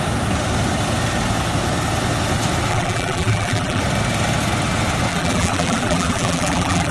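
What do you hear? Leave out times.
Combine harvester running while it cuts rice.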